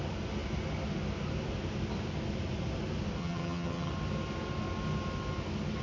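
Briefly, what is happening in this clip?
Steady low rumble of the Tokai Kisen ferry Salvia Maru's engines and ventilation machinery, heard from the deck.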